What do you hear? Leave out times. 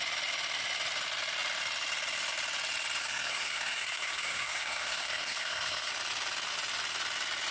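Mamod SL3 16mm-scale model locomotive's oscillating cylinders running fast on compressed air with the wheels spinning freely, a rapid hissing chuff.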